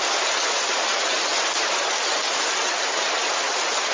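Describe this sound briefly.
Steady rain falling: an even, unbroken hiss of many drops, with little low rumble.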